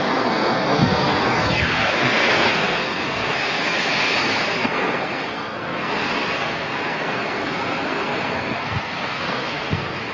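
Smoke bomb burning with a steady hiss that gradually dies down.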